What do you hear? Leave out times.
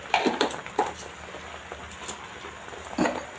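Thick milk boiling down in a large aluminium pan, with a few soft bubbling pops over a faint steady background.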